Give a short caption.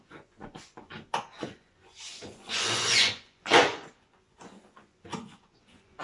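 Rubber cable grommets being pressed into the knockout holes of a metal consumer unit casing: a string of small clicks and scrapes.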